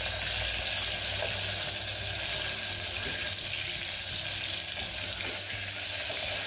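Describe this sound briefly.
Minced beef kofta balls sizzling steadily as they part-fry in hot oil in an aluminium pressure cooker. A steel spoon turns them.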